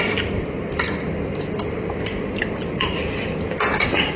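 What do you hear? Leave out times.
Spoon and fork clicking and scraping on a plate during a meal, a few scattered clinks.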